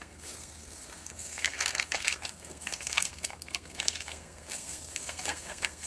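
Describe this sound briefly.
Plastic wrapper of a duck-meat pet energy bar crinkling and tearing in irregular bursts as gloved hands peel it open.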